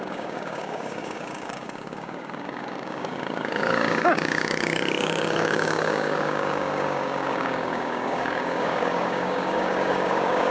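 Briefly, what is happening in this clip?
Small motorcycle engine running steadily while riding.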